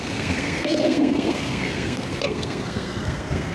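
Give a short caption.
Steel spatula stirring and scraping chicken pieces around a large aluminium pot, with short clicks of metal on metal over a steady rushing noise.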